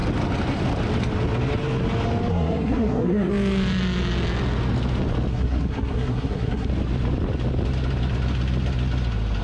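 Mini stock race car engine heard from a roof-mounted camera, a steady low drone with rushing noise over it. About three to four seconds in, an engine note falls in pitch before the low drone settles and runs on evenly.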